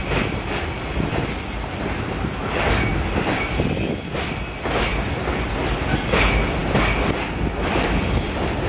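Container freight train wagons rolling slowly over a steel girder bridge, their wheels clacking over rail joints in a loose, repeating rhythm, with a rumble underneath and a few brief wheel squeals.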